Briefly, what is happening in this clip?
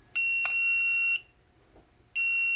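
A DT830 multimeter's continuity tester sounds a steady high beep while its probes bridge the smoke detector's normally closed relay terminals.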